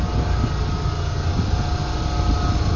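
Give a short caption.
Seibu 10000 series train moving off from the platform.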